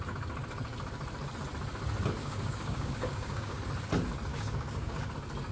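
A tractor's diesel engine running steadily as it drives through floodwater. A few sharp knocks come over it about two, three and four seconds in, the last the loudest.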